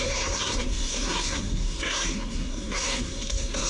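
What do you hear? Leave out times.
Metal ladle stirring and scraping chopped ingredients around a wok while they sizzle in hot oil. The scrapes come in frequent, irregular strokes over the steady sizzle.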